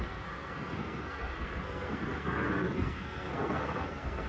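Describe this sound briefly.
Motor scooter riding along a road: the small engine running under steady road and wind noise, swelling a little in places.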